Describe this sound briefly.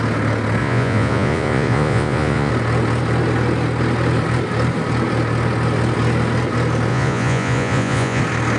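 Mahindra tractor's diesel engine running steadily while the tractor drives along, heard close up from the driver's seat as a deep, even drone.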